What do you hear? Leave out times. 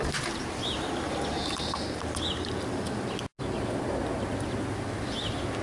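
A car bonnet's safety catch is released by hand with a sharp click.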